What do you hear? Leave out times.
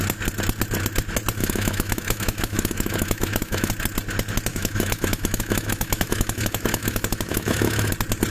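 Homemade two-stroke engine of about 12 cm³ running steadily, a fast, even clatter of firing strokes.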